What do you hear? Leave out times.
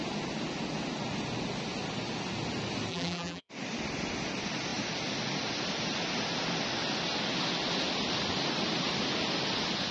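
Surf breaking and washing up a sandy beach as a steady rushing noise, with wind on the microphone.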